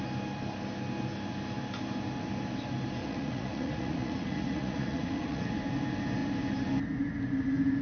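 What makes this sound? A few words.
hum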